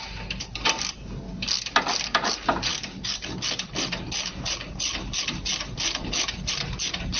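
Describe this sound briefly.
Socket ratchet wrench clicking in steady runs as it turns a brake caliper bolt.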